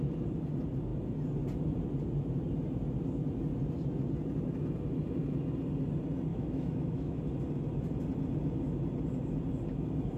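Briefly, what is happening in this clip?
Steady drone of a jet airliner's cabin in flight: engines and rushing air, heard from a window seat, even and unchanging.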